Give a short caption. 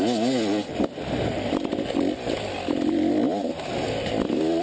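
Beta 300 two-stroke enduro motorcycle engine under hard riding.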